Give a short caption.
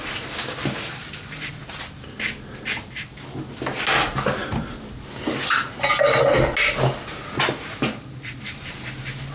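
Hands at work at a watercolour table.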